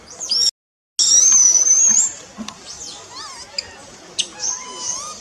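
Young macaque squealing: a long, high, rising squeal lasting about a second, followed by shorter high squeaks. The audio drops out to dead silence briefly about half a second in.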